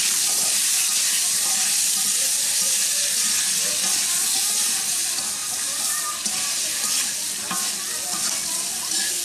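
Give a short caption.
Vegetable pieces sizzling as they fry in hot oil in a kadai, stirred with a metal spatula that now and then clicks against the pan.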